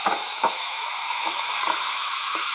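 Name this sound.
carbonated drink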